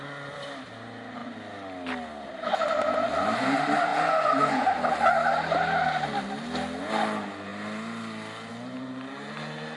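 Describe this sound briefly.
A competing car's engine revving up and falling back again and again as it is driven hard round a rallycross course, growing louder as it comes nearer.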